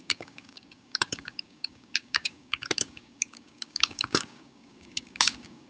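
Typing on a computer keyboard: faint, irregular keystroke clicks coming in short runs with brief pauses between them.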